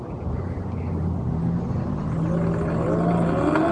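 Sur-Ron X electric dirt bike pulling away, its electric motor whine climbing steadily in pitch from about halfway through as the bike speeds up, over a low rumble of road and wind noise.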